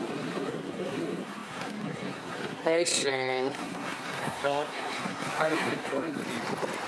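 Wind on the microphone over small waves lapping on a lake shore, with a steady rush. A short voice cuts in about halfway through, and fainter voices follow.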